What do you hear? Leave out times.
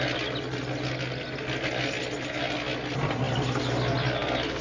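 Small electric motor of a miniature toy concrete mixer running steadily with a rattly whir.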